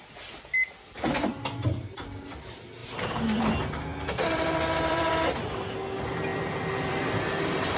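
Ricoh office copier-printer running a print job. It starts with clicks and clunks, then from about four and a half seconds in comes a whirring motor tone, and the machine settles into a steady mechanical running noise.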